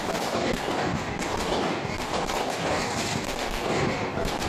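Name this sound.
fireworks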